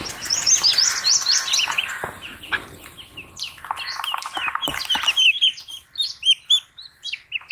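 A group of ducklings peeping continuously, many short high chirps overlapping, thinning out in the second half. A few sharp knocks come about halfway through and again near the end.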